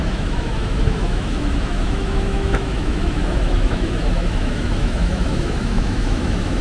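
Steady background noise of a shopping mall's indoor hall, with faint distant voices and a single sharp click about two and a half seconds in.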